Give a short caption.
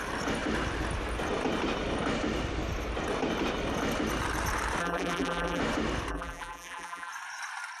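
Toy bullet train running on a plastic track.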